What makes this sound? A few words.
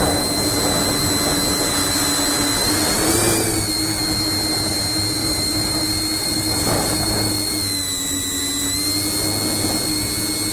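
tricopter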